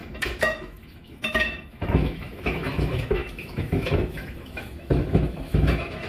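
Dishes and cutlery clinking and knocking. There are a couple of ringing clinks about a half and one and a half seconds in, then a run of duller knocks and rattles that cuts off abruptly near the end.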